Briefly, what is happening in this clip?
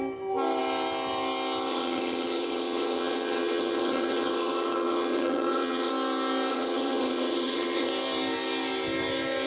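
Mississippi Export diesel locomotive's air horn blowing a steady chord in long blasts.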